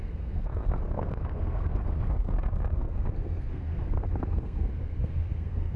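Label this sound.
wind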